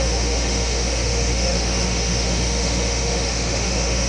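Steady low hum and even hiss of an M7 railcar heard from inside its small restroom: the car's ventilation and running noise, unchanging throughout.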